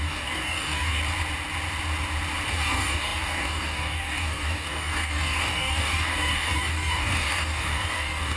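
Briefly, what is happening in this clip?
Motorcycle riding steadily at road speed, with heavy wind rumble on the bike-mounted camera's microphone over the engine and road noise.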